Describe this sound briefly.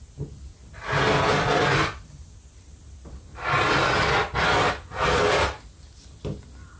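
Rotary cutter blade rolling through cotton fabric onto a self-healing cutting mat along an acrylic ruler.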